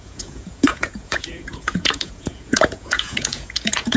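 Squeezed plastic bottle of liquid slime activator squirting, giving an irregular run of sharp clicks and wet pops that come thicker near the end.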